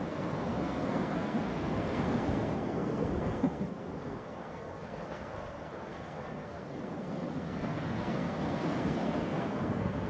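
Ocean surf breaking and washing around the legs in the shallows, with wind buffeting the microphone. A brief knock about three and a half seconds in, and the wash is quieter for a few seconds after it before building again.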